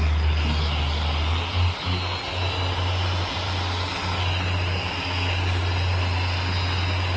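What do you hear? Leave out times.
Electric rotary polisher with a foam pad buffing ceramic primer polish into car paint.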